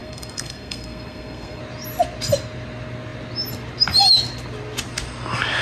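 A dog nosing under a couch for her ball: quiet sniffing and small scuffling clicks, with a few short whimpers. The loudest is a brief high sound about three and a half seconds in.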